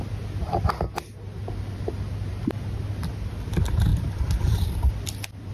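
A pen writing on paper: the tip scratching across the page in short strokes, with small irregular ticks and taps as it touches down and lifts.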